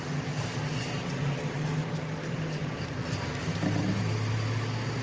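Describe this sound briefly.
Steady low mechanical hum over a hiss.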